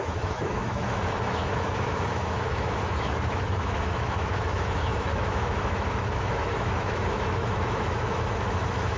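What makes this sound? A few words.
train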